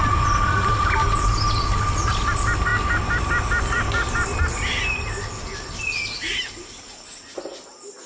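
Birds chirping and calling, with a fast run of about ten short repeated notes some two and a half seconds in, over a steady high insect-like whine. The whole ambience fades out toward the end.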